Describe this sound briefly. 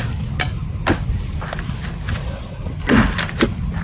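Felling axe chopping into a log.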